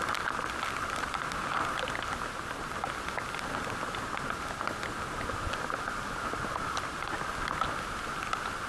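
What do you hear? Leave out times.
Muffled riding noise picked up by a camera sealed in a waterproof case on a bicycle in the rain: a steady dull rush with frequent small ticks.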